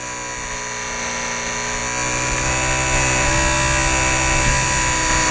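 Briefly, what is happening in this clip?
Small RC airplane's motor and propeller heard from the onboard camera, a pitched whine with wind rush.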